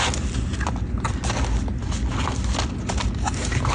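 Paper pages of a handmade junk journal being flipped through one after another with the fingers: a run of soft, irregular paper flicks and taps.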